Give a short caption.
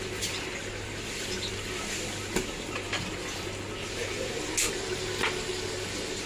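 Hot oil with onion paste and green chillies sizzling steadily in a metal pot, with a few sharp clicks of a steel spatula against the pot.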